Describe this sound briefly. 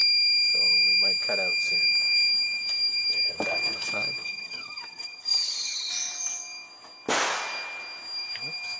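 Iliminator 1750 W inverter's low-battery alarm screaming as one continuous high-pitched tone. It is warning that it is about to shut down as the battery bank sags to 10.6 volts under the heater's load.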